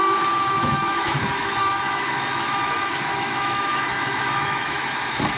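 Vertical slow (masticating) juicer's motor running with a steady hum and whine, with a few light knocks as the machine is handled.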